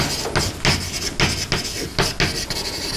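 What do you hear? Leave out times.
Chalk writing on a blackboard.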